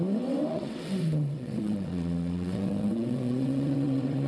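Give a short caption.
Lamborghini Murcielago V12 engine revving up and down repeatedly, its pitch rising and falling.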